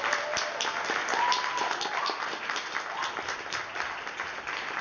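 Audience applauding: many hand claps at an irregular, dense pace, with a short shout from someone in the crowd about one and a half seconds in.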